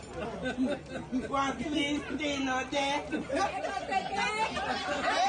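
Several people talking over each other and laughing around a table, the voices growing louder and more excited near the end.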